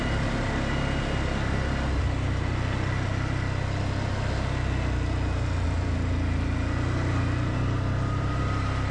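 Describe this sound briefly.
ODES 650 ATV engine running under way, its revs rising and easing as it is ridden along a dirt track.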